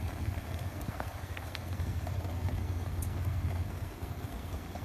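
Rain falling on open water, a steady patter with a few sharper drop ticks, over a continuous low rumble.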